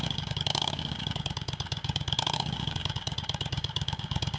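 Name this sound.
motorcycle exhaust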